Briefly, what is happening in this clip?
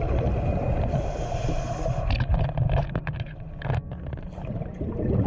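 Underwater rumble and rush of water and scuba bubbles around a shark cage.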